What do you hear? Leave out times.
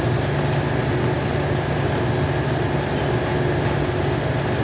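Steady mechanical hum of machinery running, with a few steady tones over a noisy rush.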